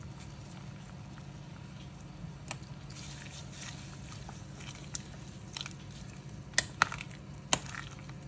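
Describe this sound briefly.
Broth simmering in a stainless-steel pot over a steady low hum, as a ladle stirs lemon basil leaves into the curry.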